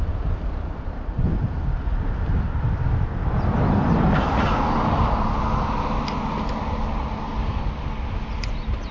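Wind rumbling on a bike-mounted action camera's microphone while riding. A motor vehicle passes from about three and a half seconds in, its sound swelling and then fading over a few seconds. A few sharp clicks and rattles come near the end.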